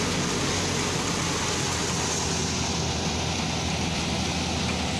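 Tractor-driven threshing machine running steadily: a constant engine hum under the dense, even noise of the threshing drum at work.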